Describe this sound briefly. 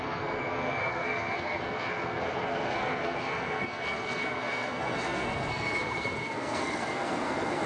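Jet engines of Boeing 737 Classic airliners, CFM56-3 turbofans. First a 737-300 runs on the runway with a loud, steady rumble and a high whine.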